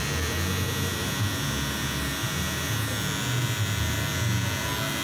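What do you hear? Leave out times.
Electric hair clippers running steadily while cutting short hair at the back of a head, behind the ear.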